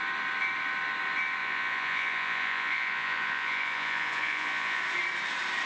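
HO-scale Bachmann DDA40X model diesel locomotive running under power along sectional track: a steady whine from its motor and gears over the running rattle of the train, with a light tick about every three-quarters of a second. It gets hissier near the end.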